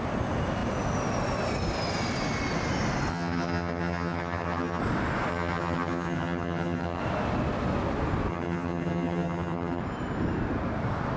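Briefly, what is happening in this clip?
Steady road traffic noise: vehicles driving past on a city road.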